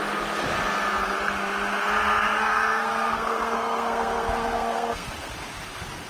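Snowmobile engine running steadily, its pitch rising slightly, then cutting off about four and a half seconds in.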